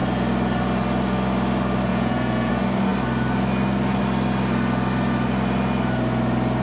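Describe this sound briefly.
Tractor's diesel engine running at a steady speed, with no revving.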